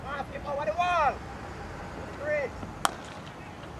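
Shouted calls from players, then about three seconds in a single sharp crack as the hard cricket ball strikes at the batsman's end.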